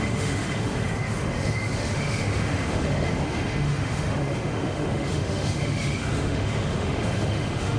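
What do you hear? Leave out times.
CSX double-stack intermodal freight cars rolling slowly past, a steady rumble of steel wheels on rail. Thin high wheel squeals come and go.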